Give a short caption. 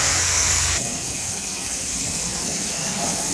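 Kärcher HD 6/15-4 Classic electric pressure washer running, its high-pressure water jet hissing against a car's bodywork over the hum of the pump motor.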